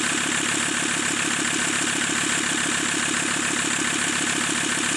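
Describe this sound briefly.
2014 Mazda BT-50's 3.2-litre five-cylinder turbo diesel idling steadily.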